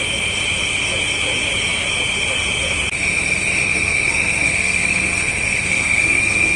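Steady high-pitched chorus of night insects, one strand of which drops out a little before halfway. In the first half-second come the last of a run of short, lower animal calls repeated about three times a second.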